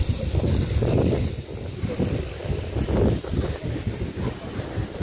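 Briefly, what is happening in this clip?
Wind buffeting the microphone outdoors.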